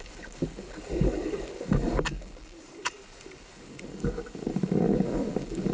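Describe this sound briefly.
Underwater clicks and knocks as a speared white seabream is handled on a band speargun's shaft.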